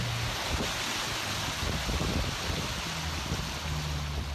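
A small boat's motor running steadily at low trolling speed, a low hum under a steady rush of wind and water on the microphone.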